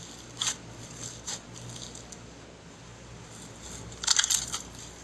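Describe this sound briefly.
Thick white fluffy slime being kneaded and pressed by hands, giving scattered crackling and popping clicks.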